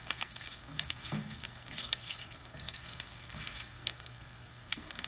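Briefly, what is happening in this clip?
Sesame oil sizzling in a stainless steel pan, with toor dal, mustard seeds, fenugreek and curry leaves frying in it on a low flame, crackling with frequent sharp pops while a spatula stirs. This is the tempering stage, roasting the dal until it turns light brown.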